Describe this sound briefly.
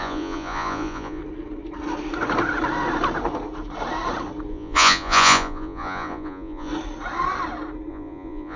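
Radio-controlled dump truck's electric drive whirring in short bursts as it reverses, over a steady low hum.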